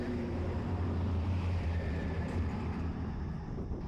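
A motor vehicle passing on the road close by: a loud, low engine rumble, strongest in the middle.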